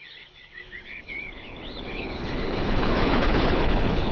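Small birds chirping, under a rushing noise that swells up from about a second in and is loudest near the end.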